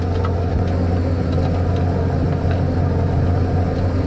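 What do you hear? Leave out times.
John Deere 333G compact track loader's diesel engine running steadily under load while its hydraulically driven Reist Rotorake power rake works through sod and topsoil.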